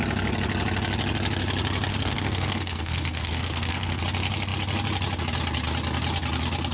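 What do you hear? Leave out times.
A white Ford Galaxie's engine running, loud and steady with most of its sound low-pitched.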